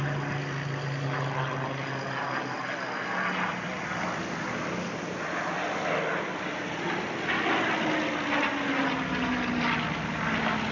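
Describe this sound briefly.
Hawker Hurricane Mk IIa's Rolls-Royce Merlin V12 engine running hard through a flying display, its pitch rising and falling as the fighter banks and passes.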